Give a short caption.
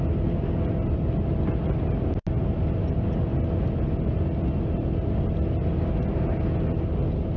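Side-by-side UTV engine running steadily at trail speed, heard from inside the cab over dirt-road noise.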